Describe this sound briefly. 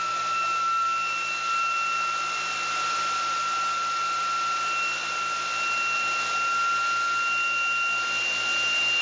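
Electric motor-and-generator test rig running at speed.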